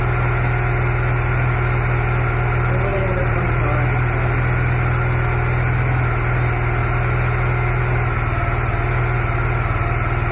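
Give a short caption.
2005 Suzuki SV650S's 645 cc V-twin engine idling steadily, run for a minute after an oil change to circulate the fresh oil.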